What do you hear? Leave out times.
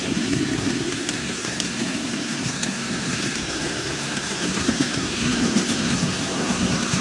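N-gauge model electric trains running on plastic-based canted track: a steady running hum and hiss with many sharp clicks from the wheels crossing the rail joints.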